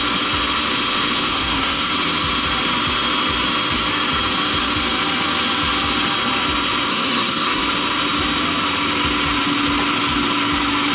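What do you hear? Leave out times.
Electric stand mixer with a wire whisk running at top speed, whipping cream and sugar into chantilly cream.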